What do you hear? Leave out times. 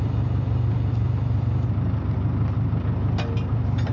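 Backhoe engine running steadily at a constant speed, with a few sharp metal knocks from the loader as timbers are handled.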